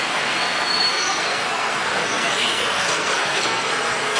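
Busy city street ambience: a steady wash of traffic noise with people's voices in the background.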